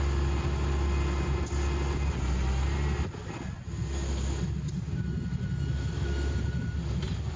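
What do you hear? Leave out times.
SOOSAN STD14E top-hammer drill rig drilling rock, its TD45 hydraulic rock drill (drifter) hammering and rotating the drill string over the rig's engine.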